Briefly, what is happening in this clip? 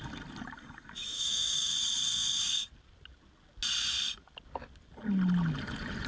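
Scuba diver breathing through an open-circuit regulator underwater.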